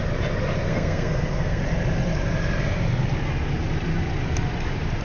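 Steady low rumble of road traffic, with a few faint light clicks.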